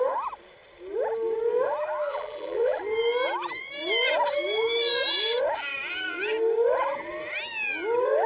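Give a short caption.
Spotted hyenas calling excitedly as they mob lions at a kill: many overlapping high calls that rise and fall and waver in pitch, one after another with only short gaps.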